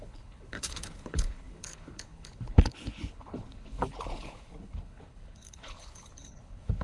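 Scattered clicks and knocks of fishing tackle and pliers being handled on a bass boat deck, the sharpest knock about two and a half seconds in, over a steady low rumble.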